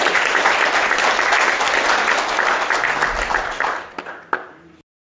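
Audience applauding: dense clapping from many hands that thins out after about four seconds, with one last clap, then cuts off abruptly.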